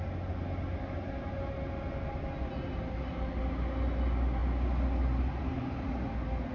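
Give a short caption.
Diesel coach bus engine running as the coach pulls out and drives away, with a steady low rumble.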